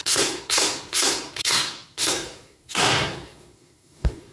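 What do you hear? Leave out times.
A small wooden block hand-sanded with sandpaper.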